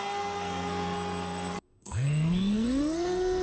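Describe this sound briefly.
Electric brushless motor of an RC hovercraft's lift fan spinning up with a rising whine and running steadily, inflating the skirt.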